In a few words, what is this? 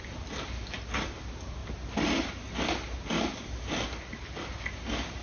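chewing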